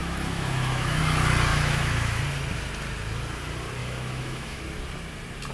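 Motor scooter passing close by, its engine and tyre noise swelling to a peak about one and a half seconds in and then fading, over a steady low engine hum.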